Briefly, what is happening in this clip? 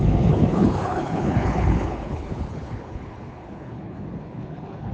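City bus driving past close by.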